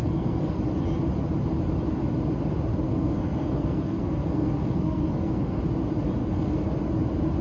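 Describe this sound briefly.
Steady in-flight cabin noise of a Boeing 737-700, heard from a window seat beside the wing: the rush of airflow and the low hum of its CFM56-7B turbofan engines, with a faint steady whine above them.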